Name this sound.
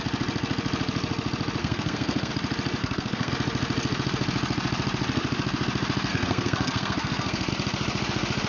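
lawn tractor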